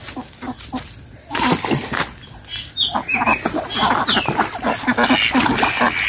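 A flock of domestic ducks quacking, many short overlapping calls, busier and louder from about one and a half seconds in.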